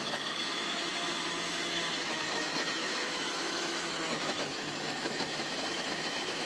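Sonashi countertop blender switched on and running steadily at speed, puréeing cooked vegetables in broth.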